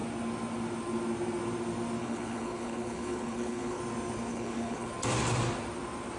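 The hinged sheet-metal cover of the lathe's bar feeder is slammed shut near the end: one loud bang with a brief rattling decay. Under it runs a steady shop hum with a couple of low tones.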